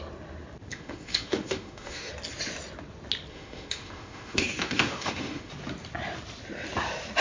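Metal forks and spoons clinking and scraping against ceramic plates of noodles while eating, in scattered light clicks.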